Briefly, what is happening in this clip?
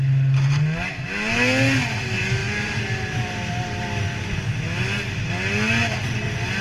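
Snowmobile engine running under way.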